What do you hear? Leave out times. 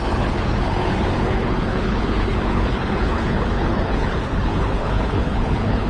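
Steady road noise of a Honda SH150i scooter ride through city traffic: the scooter's running engine, tyres and passing traffic, with no sharp events.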